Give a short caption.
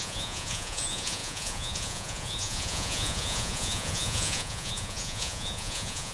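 Steady rain falling, with a small bird giving short high chirps over and over.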